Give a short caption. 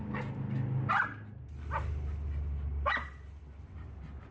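Australian shepherd barking in short, sharp barks at irregular intervals while playing with a basketball.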